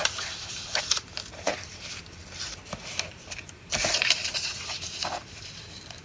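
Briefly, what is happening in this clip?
Thin paper being folded and handled by hand.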